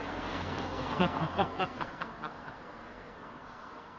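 A road vehicle passing on the street, loudest in the first two seconds and then fading away, with a few short laughs about a second in.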